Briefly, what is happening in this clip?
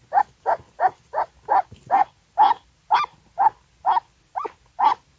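Nursing puppies squeaking and whining. A few drawn-out whines come first.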